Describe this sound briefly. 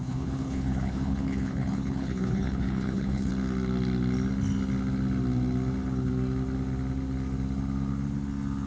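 Diesel engines of a Cat E120B tracked excavator and six-wheel dump trucks running, their pitch shifting up and down.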